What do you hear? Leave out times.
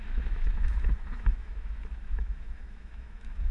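Wind rumbling on the microphone of a bike-mounted camera at riding speed, broken now and then by sharp knocks and rattles as a mountain bike jolts over bumps in the dirt trail.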